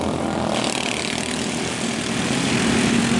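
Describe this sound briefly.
Dirt-track race car engines running hard at racing speed as the cars lap the oval, a continuous loud engine note that swells briefly as cars pass closer.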